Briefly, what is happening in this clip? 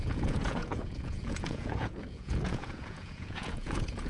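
Mountain bike descending a rough dirt trail at speed: tyres on dirt and roots, with the bike rattling and knocking over bumps, irregularly and continuously, over a low rumble of wind on the microphone.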